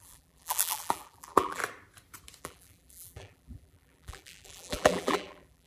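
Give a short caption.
Small plastic containers and plastic bags being opened, squeezed and emptied of glitter and foam beads into a glass tray: irregular crinkling, rustling and clicking.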